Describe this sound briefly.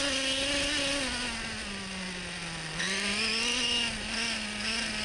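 Small two-stroke nitro glow engine of an RC monster truck, picked up close by the truck's onboard camera, revving up and down over and over as the truck is driven, with several short drops back toward idle. Its exhaust was damaged in an earlier crash.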